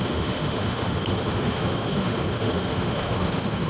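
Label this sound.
computer mouse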